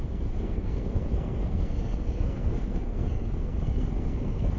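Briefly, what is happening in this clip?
Steady wind rush on the microphone at highway speed, over a Hero Xpulse 200 4V's single-cylinder engine cruising in fifth gear at about 6000 rpm.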